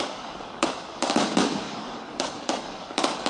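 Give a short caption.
Firecrackers going off in an irregular series of sharp bangs, a dozen or more, some coming in quick clusters of two or three.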